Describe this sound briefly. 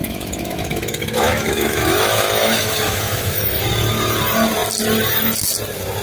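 Echo PE-2620 straight-shaft edger's small two-stroke engine running steadily, with irregular louder bursts of noise.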